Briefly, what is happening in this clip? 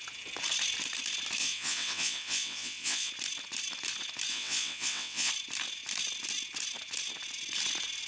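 Two battery-powered TrackMaster toy train engines running against each other on plastic track, their motors and gears giving a steady high whine over a fast, continuous rattle of clicks.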